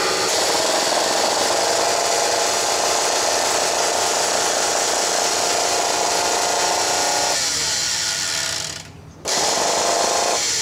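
Craftsman 1½ hp router's motor running at full speed with a steady whine on a freshly rebuilt commutator that had a popped-out segment epoxied back in; the run ends with the motor smoking and the repair failing. Its tone thins out about seven and a half seconds in, it cuts off about a second later, then it runs again briefly near the end.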